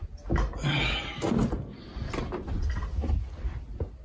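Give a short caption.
Handling noises from things being picked up off a carpeted floor.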